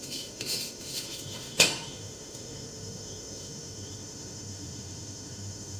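Light clinks and taps of a kitchen utensil on a metal pressure-cooker pot, with one sharp, ringing metal knock about two seconds in. After the knock only a steady high hiss remains.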